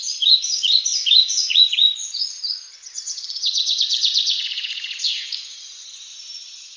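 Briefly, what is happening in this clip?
A songbird singing.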